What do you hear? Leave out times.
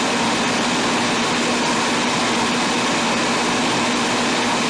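Loud, steady noise with a constant low hum and a higher whine and no speech, from an old recording of very poor sound quality.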